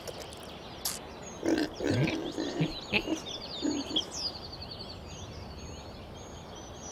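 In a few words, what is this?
pig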